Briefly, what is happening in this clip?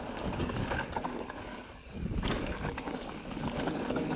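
Transition Sentinel full-suspension mountain bike riding down a forest dirt trail: tyres rolling and scrabbling over dirt, roots and stones, with the bike rattling and clattering over bumps, and wind rushing on the camera microphone.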